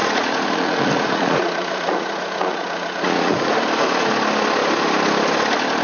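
Diesel engines of road-works machinery, a backhoe loader and trucks, running steadily at idle: a continuous engine drone. The sound changes abruptly twice in the first few seconds.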